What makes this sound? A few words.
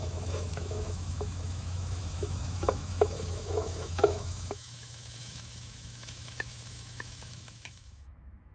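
frying food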